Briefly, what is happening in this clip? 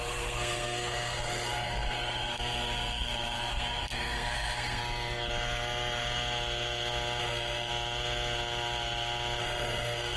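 Steady electric motor hum with a whine of several pitches held throughout, and a few light knocks.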